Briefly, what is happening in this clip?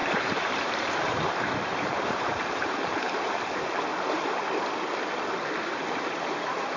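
A steady rushing noise like running water, even throughout.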